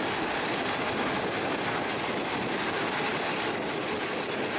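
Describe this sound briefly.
Steady running noise of a moving passenger train heard from inside the carriage: unbroken wheel-on-rail noise with a strong hiss that holds level throughout.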